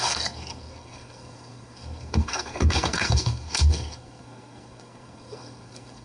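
Cardboard watch box and paper packaging handled by hand: a brief rustle at the start, then a cluster of sharp clicks and rustles about two to four seconds in as the inner box is opened and the folded instruction booklet is pulled out.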